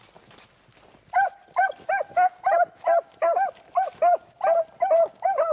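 Beagle hounds baying on a rabbit's trail: loud, rapid chop barks, about three a second, sometimes overlapping, starting about one and a half seconds in.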